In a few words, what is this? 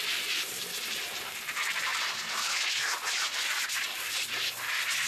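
brush scrubbing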